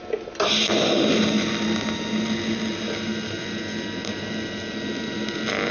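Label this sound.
TIG welder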